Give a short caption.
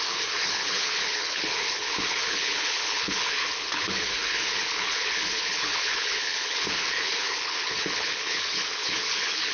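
Cuttlefish and vegetables sizzling in olive oil in a stainless steel pot.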